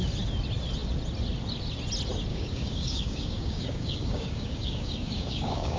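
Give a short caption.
A continuous chorus of many small birds chirping, over a steady low rumble.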